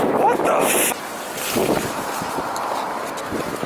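Wind rushing over the microphone, with a man's wordless voice over it for about the first second. Then it cuts abruptly to a quieter, duller wind noise.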